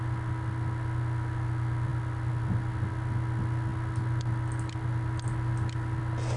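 Steady low electrical hum from the recording setup, with a few faint computer mouse clicks about four to five seconds in.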